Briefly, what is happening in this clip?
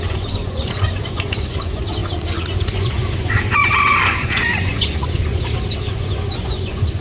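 A flock of chickens clucking and calling throughout.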